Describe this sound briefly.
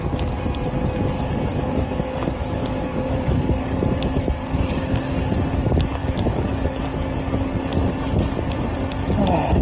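Wind buffeting a camera microphone on a moving bicycle, with a steady hum from the bike that drifts slightly in pitch.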